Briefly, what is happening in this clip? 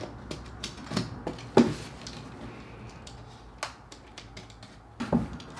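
A utility knife cutting the packing tape on a cardboard shipping box: irregular faint clicks and scrapes.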